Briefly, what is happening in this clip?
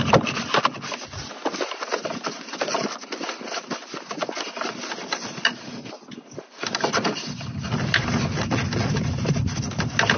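A cloth towel rubbing and wiping over engine-bay wiring, hoses and plastic, in two stretches of scrubbing with scattered clicks and taps as the hand knocks against the parts.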